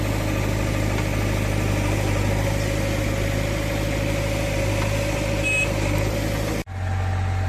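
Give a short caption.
Eicher 380 tractor's diesel engine running steadily, with abrupt changes in the sound several times.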